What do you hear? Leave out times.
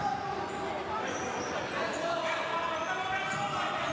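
Indoor futsal play: the ball is kicked and bounces on the hard court floor while players' shouts and calls echo around the sports hall.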